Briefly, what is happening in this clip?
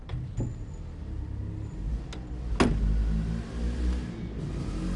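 Sharp metal clicks of long-handled bolt cutters biting and slipping on a bicycle lock chain.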